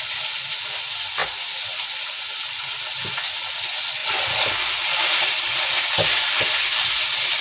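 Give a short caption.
Raw minced beef sizzling as it hits a hot non-stick frying pan, being pushed and broken up with a wooden spatula.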